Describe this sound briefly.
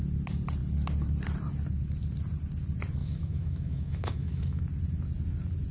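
Footsteps and handling in dry forest leaf litter: scattered sharp crackles and clicks at irregular intervals, over a steady low drone.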